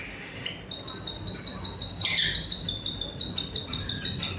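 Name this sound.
cockatiel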